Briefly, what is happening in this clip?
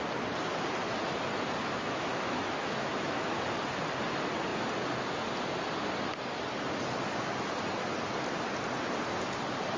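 Steady rush of river water running over rocks, a full even noise that shifts slightly in tone and level a few times.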